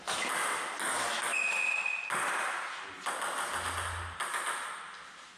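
A table tennis ball bouncing and clicking several times, about a second apart, each click ringing briefly in the hall. A short high tone sounds about one and a half seconds in.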